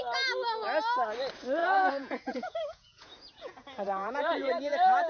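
Boys' voices talking and calling out excitedly, with a short lull about halfway through.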